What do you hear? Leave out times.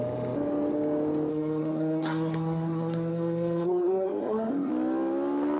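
Ferrari 458 Italia and turbocharged Suzuki Hayabusa engines accelerating hard side by side through the gears. The pitch climbs and drops back at each upshift, several times.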